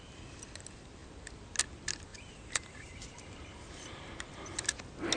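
Scattered light clicks from handling a fishing rod and spinning reel, with a brief louder rustle near the end.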